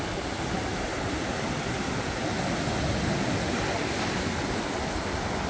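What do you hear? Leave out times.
Gulf surf breaking and washing up a sand beach, a steady rush of waves rising and falling.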